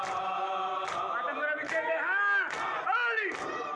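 A group of male mourners chanting a nauha in unison while beating their chests in time (matam). The sharp chest slaps land about once every 0.8 seconds. In the middle, a voice rises and falls in two long cries over the chant.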